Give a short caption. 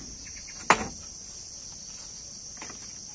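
Handsaw cutting through a pole in quick back-and-forth strokes.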